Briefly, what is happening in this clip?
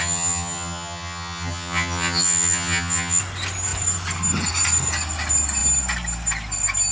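Diesel engines of heavy earthmoving machinery, a bulldozer and dump truck, running under load with scattered clanks and rattles.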